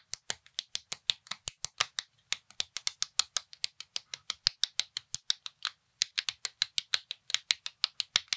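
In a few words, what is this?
lego bricks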